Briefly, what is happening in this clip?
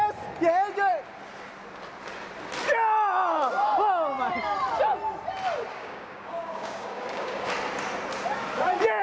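Spectators shouting at an ice hockey game, over sharp knocks and slams of sticks, puck and players hitting the boards.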